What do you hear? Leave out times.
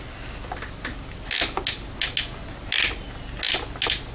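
Plastic parts of a toy workbench clicking and knocking as they are handled, in irregular taps and clatters.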